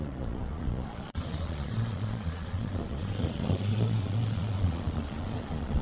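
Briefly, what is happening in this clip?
Low, steady rumble of motor vehicle traffic, swelling and fading.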